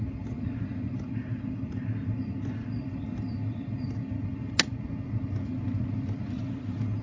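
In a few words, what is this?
rocker switch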